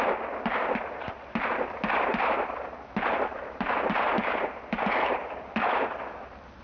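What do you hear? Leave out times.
Heavy, irregular gunfire from many guns: shots in quick runs that often overlap, so their echoing tails run together.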